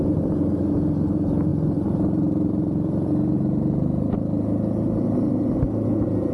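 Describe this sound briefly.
Royal Enfield Himalayan 450's single-cylinder engine running steadily under way, its note shifting a few times as the throttle changes.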